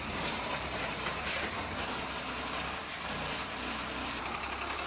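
Diesel engine of a stripped-down truck chassis running steadily, with five short hisses of air between about one and three and a half seconds in.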